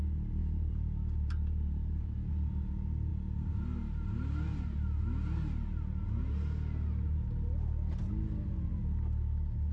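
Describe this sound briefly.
Can-Am Maverick X3 side-by-side's engine running steadily at low revs, heard from inside the open cockpit.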